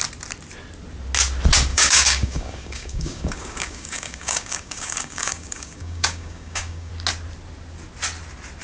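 A plastic 3x3 speed cube being scrambled by hand, its layers clicking as they are turned in short irregular bursts. There is a louder, denser burst of turning and handling noise about one and a half seconds in.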